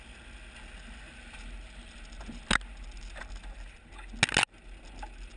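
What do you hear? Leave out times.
Land Rover Discovery TD5, a five-cylinder turbodiesel, creeping along a rough dirt-and-stone track: a steady low rumble of engine and tyres on loose ground, picked up by a camera mounted low beside the front wheel.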